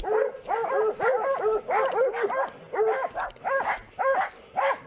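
A pack of hounds baying without a break, several overlapping barks a second, as they hold a bushpig at bay.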